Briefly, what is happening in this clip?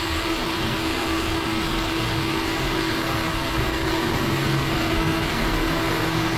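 JBC hot air rework gun blowing a steady stream of hot air onto an ASIC chip to reflow its solder: an even hiss with a faint steady hum underneath.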